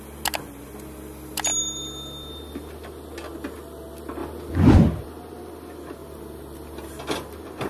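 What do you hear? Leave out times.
Kobelco SK210LC hydraulic excavator's diesel engine running steadily while it digs.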